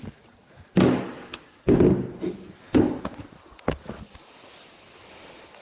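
Handling noise from a phone held close to its microphone: four heavy thumps and knocks about a second apart, as the phone is moved about and set down on a surface.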